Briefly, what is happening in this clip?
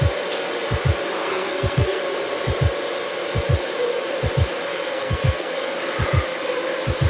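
Shower water spraying steadily.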